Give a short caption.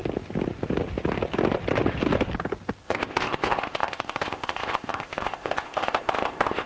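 Horses galloping: a fast, dense clatter of hoofbeats.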